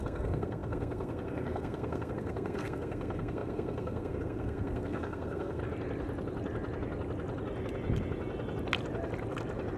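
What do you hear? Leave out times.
A steady low engine drone, with a few brief sharp clicks over it.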